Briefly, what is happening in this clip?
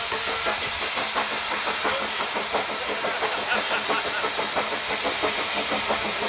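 Narrow-gauge train rolling past close by with a loud, steady hiss and rumble. After a sudden cut, a steam locomotive working up a grade toward the listener, its exhaust beats growing steadily louder as it nears.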